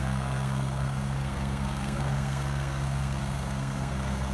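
Agusta A109K2 helicopter running steadily on the ground after start-up, its twin turboshaft engines and turning main rotor giving a constant low drone with a whining hiss above it.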